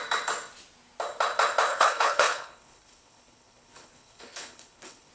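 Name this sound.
metal clatter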